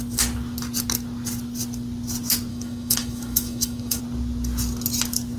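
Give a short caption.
Steel snap ring pliers clicking and tapping against the snap ring and barrel nut of an AR-15 delta ring assembly as the parts are worked into alignment: about a dozen irregular sharp clicks.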